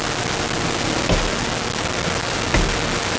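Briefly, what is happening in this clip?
About six light, irregularly spaced clicks and knocks over quiet room tone.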